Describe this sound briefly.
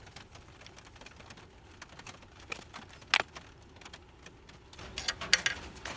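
8-32 hand tap cutting threads in a small metal bar held in a vise: faint, irregular clicks and ticks as the tap is turned and backed off to clear the chips.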